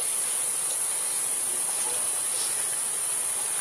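Steady high-pitched hiss of outdoor background noise, even throughout, with no distinct events.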